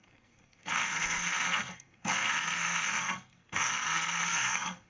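Butterfly Desire mixer grinder run in short pulses of about a second, three times, with a fourth starting at the very end, grinding whole spices, garlic and vinegar into a coarse wet paste in its smallest jar.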